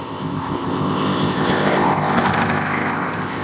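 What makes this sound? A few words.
train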